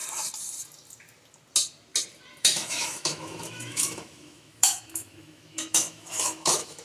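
Metal slotted spatula scraping and knocking against a nonstick cooking pot and a serving bowl as thick chicken curry is ladled out: a series of separate clinks and scrapes, about one every half second to a second.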